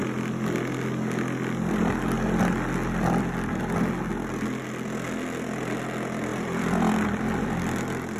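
Homemade electric pool ball polisher running with a steady motor hum. A full set of pool balls rolls and clatters around the carpet-lined bowl, its spinning and oscillating motion driving them.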